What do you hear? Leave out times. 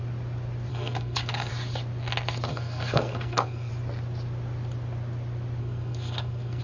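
Short, scattered rustles and crinkles of paper and packaging being handled, as pages of the DVD set's photo book are turned, over a steady low hum.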